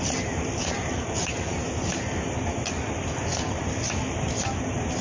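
Knife chopping a guava on a small wooden board: a string of sharp knocks, one about every two-thirds of a second, over a low steady rumble.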